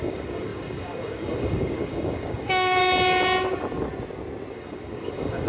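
Passenger train running along the track, a steady rumble and rattle heard from the open coach doorway. About halfway through, a locomotive horn sounds once, one steady high note lasting about a second.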